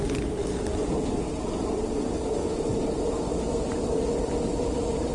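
Water spraying and pouring from the ceiling inside a Washington Metro subway car flooded by a leak, a steady hiss over the car's steady hum.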